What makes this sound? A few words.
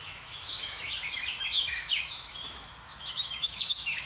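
songbird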